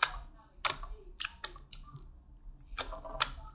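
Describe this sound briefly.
Clear blue slime with beads mixed in being stretched, folded and pressed by hand, giving irregular sharp clicks and pops.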